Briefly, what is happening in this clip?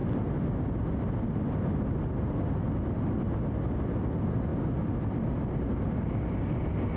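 Steady running noise inside the passenger cabin of an N700 series Shinkansen travelling at speed: a dense, loud low rumble with a fainter hiss above it, unchanging throughout.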